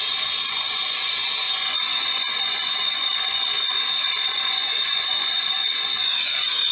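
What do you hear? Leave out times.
Handheld induction heater whining with a steady high-pitched tone while it heats a copper line-set joint for brazing.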